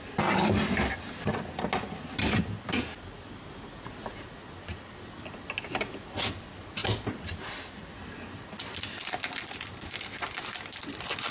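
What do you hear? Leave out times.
Small clicks, ticks and scrapes of wires being fitted into a plastic screw terminal block and a screwdriver turning the terminal screws.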